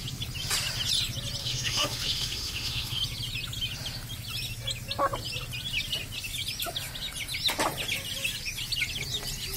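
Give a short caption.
A flock of young domestic chicks peeping fast and continuously as they peck at feed, with adult hens clucking now and then.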